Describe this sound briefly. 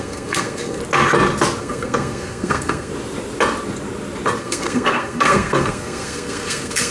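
Wooden spoon stirring a thick yogurt sauce in a stainless steel pot, knocking and scraping against the pot's side in irregular clicks.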